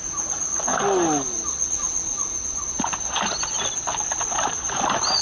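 A hooked fish thrashing at the surface of the pond, with irregular splashes from about three seconds in. A steady high insect whine runs underneath, and a short falling call sounds about a second in.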